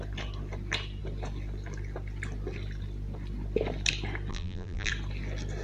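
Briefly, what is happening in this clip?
A man biting and chewing chicken curry off a drumstick bone, close to the microphone. Scattered sharp clicks and mouth noises run throughout.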